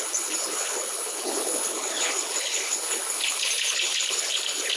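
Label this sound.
birds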